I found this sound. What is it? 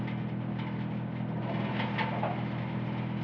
Soundscapes > Urban
Tree branches in a shredder. Recorded on phone.